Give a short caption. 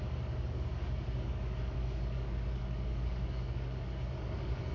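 Steady road noise heard from inside a vehicle travelling at motorway speed: a low rumble with tyre noise and a faint steady engine hum.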